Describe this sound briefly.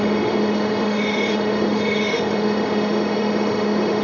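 A jointer running, its cutterhead shaving a hardwood board in repeated passes.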